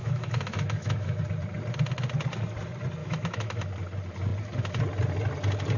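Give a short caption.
Fishing boat's engine running at idle with a steady low hum, with scattered light clicks and knocks on deck.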